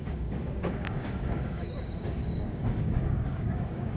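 Passenger train rolling along, a steady low rumble of wheels on the rails heard from inside a railcar, with a faint high squeal about two seconds in.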